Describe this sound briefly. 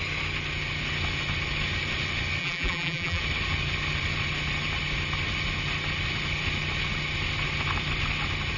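Eliminator Daytona speedboat's engine running steadily under way, with a constant low hum over the rush of water and wind.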